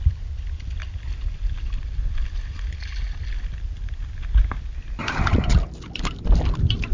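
Wind rumbling on the microphone over the lapping of water against a small boat. About four seconds in comes a sharp knock, then a loud close splash and rustle as a redfish is grabbed from the water. Clicks and knocks follow as the thrashing fish is held against the camera.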